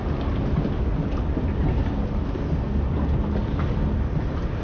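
Steady low rumble and hum of a boat engine running out on the water, under light wind on the microphone.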